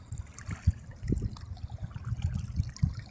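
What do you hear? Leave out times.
Shallow water lapping and trickling against a sandy, pebbly shore, with irregular low bumps.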